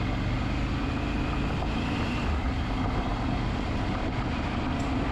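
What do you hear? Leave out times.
Motor vehicle engine running steadily while driving off-road, its pitch slowly rising and falling with the throttle.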